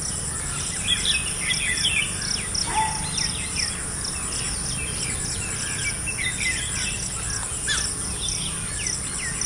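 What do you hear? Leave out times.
Outdoor ambience of insects trilling steadily in a fast, even pulse, with many short, high bird chirps and twitters scattered over it, and a low rumble underneath.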